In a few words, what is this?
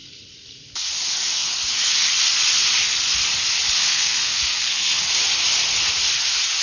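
hiss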